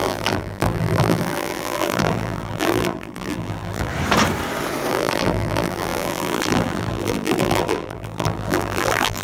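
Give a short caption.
Skateboard wheels rolling on concrete, with many sharp clacks and slams of the board striking the ground and ramp, one after another.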